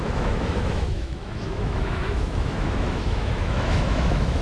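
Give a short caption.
Air rushing over the microphone of a body-mounted camera on a skier going downhill through deep powder, with the hiss of skis cutting through the snow.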